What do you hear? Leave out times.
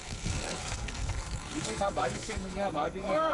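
Men's voices talking and calling out, the words unclear.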